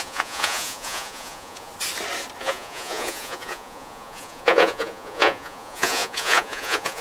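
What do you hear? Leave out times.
Bubble wrap and plastic packaging rustling and crinkling as alarm-box parts are unpacked, with scattered sharp clicks and knocks of hard plastic covers being handled and set down.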